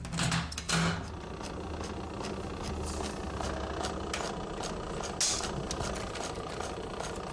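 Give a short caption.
Film projector running with a steady mechanical clatter of small rapid clicks over a low hum, and a few sharper clicks.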